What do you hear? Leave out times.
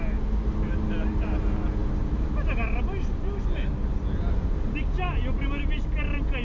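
Honda S2000's four-cylinder VTEC engine heard from the cabin under hard acceleration: the revs climb high, drop sharply at two quick upshifts and climb again.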